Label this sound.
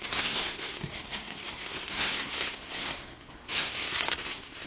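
tissue paper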